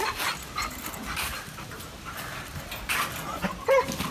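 American bully dog panting softly while nosing a balloon, with two short high-pitched squeaks about three and four seconds in.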